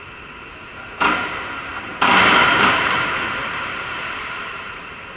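A springboard clatters as a diver leaves it, and about a second later the diver hits the water with a loud splash. The splash echoes in the tiled pool hall and dies away over a couple of seconds.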